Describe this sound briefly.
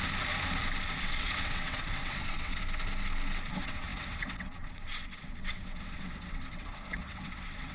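SUV driving over packed snow, heard from a camera mounted outside on the body: a steady rush of wind and tyre noise over a low engine hum.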